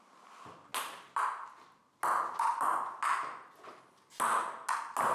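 Table tennis rally: the ball clicking off paddles and bouncing on the table, about ten sharp hits in an uneven rhythm, starting about half a second in.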